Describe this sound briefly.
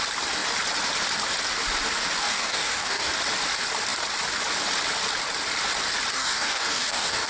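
Small woodland waterfall: stream water spilling down rock ledges and splashing into a pool, a steady hiss.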